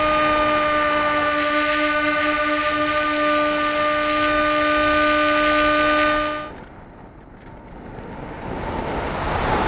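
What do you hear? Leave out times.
Motor and propeller of a radio-controlled model airplane, heard from a camera on board.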